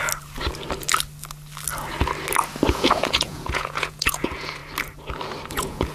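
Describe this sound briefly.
Close-miked mouth sounds of eating stracciatella pudding, a soft cream mousse with chocolate flakes, from a spoon. There is wet chewing and smacking with many sharp clicks, and the bits of chocolate are slightly crunchy.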